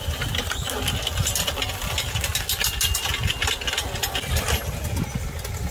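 A homemade remote-controlled mower chassis, with cultivator wheels, DC drive motors and a small engine, runs with a steady low mechanical rumble as it drives across grass. Many sharp clicks and rattles come through in the middle of the run.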